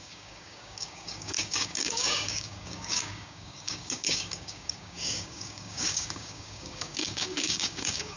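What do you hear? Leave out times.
Quick runs of sharp scraping clicks as a large carp is rubbed against the edge of a boti's curved iron blade to scrape off its scales, with light metallic clinks.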